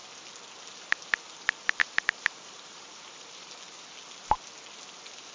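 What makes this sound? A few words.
phone keyboard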